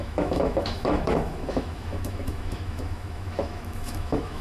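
Hands peeling and pressing double-sided tape onto a small part, making short rustles and clicks that bunch up in the first second and a half, the loudest about a second in, then a few faint clicks, over a low steady hum.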